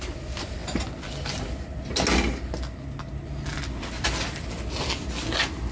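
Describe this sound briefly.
City bicycle with a wire front basket being handled and wheeled, giving scattered clicks, rattles and knocks from its frame and basket.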